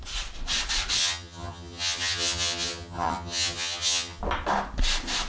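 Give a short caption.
Small ink-applicator sponge rubbed in repeated strokes over embossed cardstock: a dry scrubbing hiss, broken by short pauses between strokes.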